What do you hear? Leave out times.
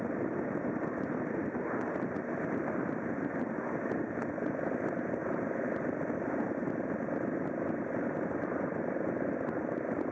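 Motorcycle running steadily at road speed, heard from on board: an even mix of engine and wind noise.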